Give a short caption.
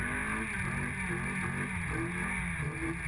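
Car engine revving up and down again and again while the tyres squeal and skid across wet pavement as the car drifts.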